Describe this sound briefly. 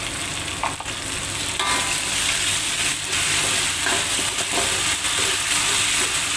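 Pounded shallots, garlic and curry sizzling in hot oil in a steel wok, with a metal spatula scraping and tapping against the pan as it is stirred.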